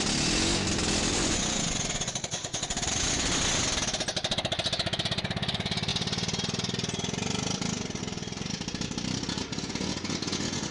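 The small engine of a hand-built car running loudly close by, with a fast, even pulsing beat.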